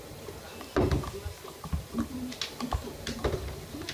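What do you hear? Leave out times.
Miniature dachshund puppy chewing and batting at an IQ puzzle toy: irregular clicks and knocks, with the towel underneath rustling.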